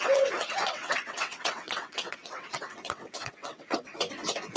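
Scattered hand claps from a small audience, thinning out to a few single claps.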